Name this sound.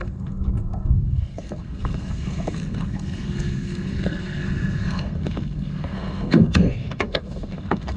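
kayak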